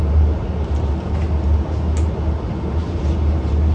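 Steady low mechanical hum from running machinery, with one faint click about halfway through.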